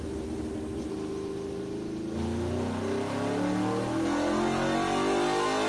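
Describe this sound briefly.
Aprilia RSV4's V4 engine, with an SC Project titanium slip-on exhaust and no catalytic converter, running under full load on a chassis dyno.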